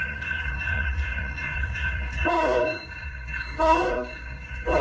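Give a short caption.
A passing train's rumble and wheel clicks fade.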